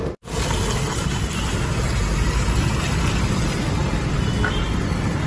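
A steady low rumbling noise, cut off by a brief dropout about half a second in.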